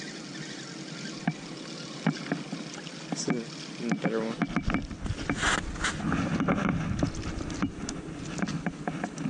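Scattered clicks and knocks of a spinning rod and reel being handled. From about four and a half seconds in, a low rumble and a denser run of knocks come in as the angler moves along the wooden pier boards in sandals.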